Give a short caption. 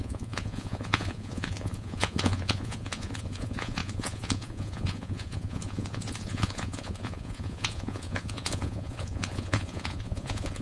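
Apple Pencil tip tapping and scratching on the iPad Pro's glass screen in short, irregular clicks during drawing strokes, over a faint steady low hum.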